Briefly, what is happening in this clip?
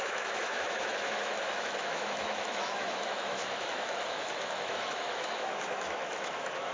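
O-scale model passenger train running past on the layout track: a steady rolling rumble of metal wheels on rail, with background voices of people in the room.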